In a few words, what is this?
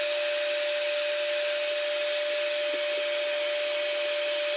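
heat gun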